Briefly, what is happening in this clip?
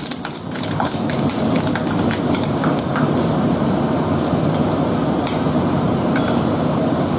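Fresh curry leaves sizzling and spluttering in hot oil in a kadai.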